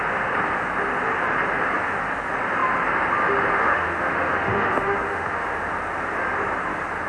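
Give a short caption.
Weak AM shortwave signal of Radio Congo on 6115 kHz, heard through a communications receiver: a faint voice buried in steady static and hiss. The sound is narrow and muffled, with nothing above the receiver's AM filter.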